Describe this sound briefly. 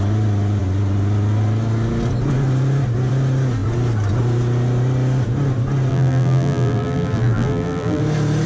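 Drift car engine heard from inside the cabin, revving up and down over and over through a drift run.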